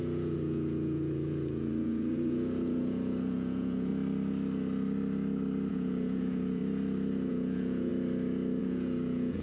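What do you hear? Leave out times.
Can-Am Renegade XMR 1000 ATV's V-twin engine running through RJWC dual aftermarket exhausts under a Monster Tune while being ridden.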